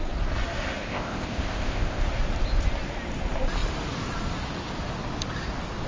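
Surf washing onto a sandy beach, a steady rush with wind rumbling on the microphone and faint voices of beachgoers in the background.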